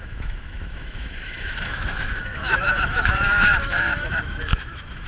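Low, steady rumble of a car engine and wind at an open window, with a voice calling out briefly about two and a half seconds in.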